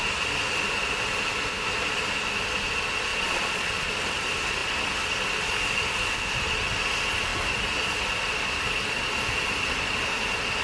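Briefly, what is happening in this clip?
Steam locomotive 53809, a Somerset & Dorset Joint Railway 7F 2-8-0, standing with a steady, loud hiss of escaping steam that holds one high, even note.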